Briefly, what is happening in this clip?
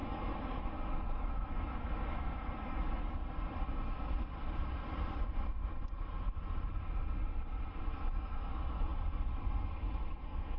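Boeing 787-9's two Rolls-Royce Trent 1000 turbofans running steadily at taxi power: a whine of several steady tones over a low rumble.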